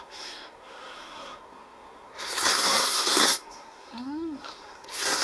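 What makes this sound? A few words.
noodle slurping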